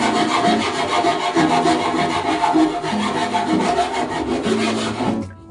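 Craft knife sawing back and forth through a stiff white board, a rapid, even rasping that stops shortly before the end.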